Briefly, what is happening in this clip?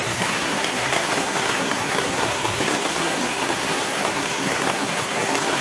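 Heavy rain pouring steadily on a road and foliage, a dense hiss full of small drop splats.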